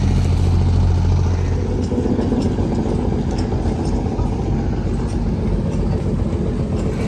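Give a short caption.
An engine boat's motor running steadily with a low hum.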